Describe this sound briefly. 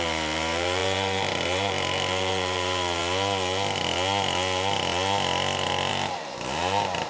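Chainsaw on an Alaskan chainsaw mill ripping lengthwise through a driftwood log, running loud under load with its pitch wavering as the cut goes.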